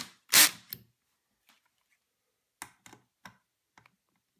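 A cordless drill driving a machine screw into the aluminium stand cuts off right at the start, with a brief loud burst about half a second in. After that come a few faint clicks and taps of handling.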